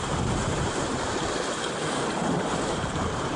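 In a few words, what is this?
wind and waves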